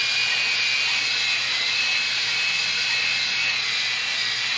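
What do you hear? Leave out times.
Cordless drill spinning a stone cylinder hone up and down inside a cylinder bore of a cast-iron 5.7 Vortec small-block V8.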